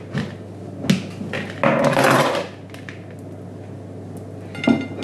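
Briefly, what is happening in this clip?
Plates and cutlery being handled: many small knocks and clinks, thinning out after the first two-thirds.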